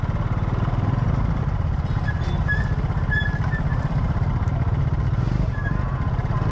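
Steady low rumble of a small engine running close by, over the general noise of an open-air market.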